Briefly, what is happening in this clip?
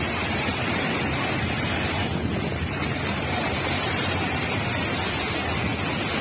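Fast floodwater rushing across a road in a steady, unbroken roar of churning water.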